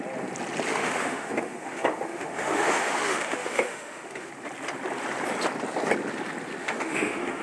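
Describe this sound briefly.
Water sloshing and splashing against the side of a boat, with wind noise and a few sharp knocks.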